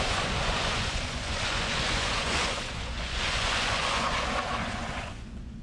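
Dry fallen leaves rustling and crackling as a plastic toy truck is pushed through them, with wind rumbling on the microphone. It cuts off abruptly near the end.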